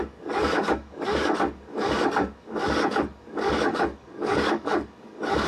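Kubota Z482 two-cylinder diesel being cranked over slowly by its starter from a jump pack, a labored rhythmic churn about once every three-quarters of a second, without catching. It turns over poorly, which the owner puts down to the booster clips making poor contact on the small battery terminals.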